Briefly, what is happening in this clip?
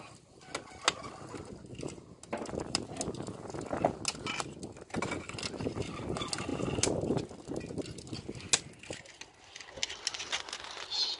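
Pieces of split firewood knocking and clicking against each other as they are fed by hand into a burning wood-fired brick oven.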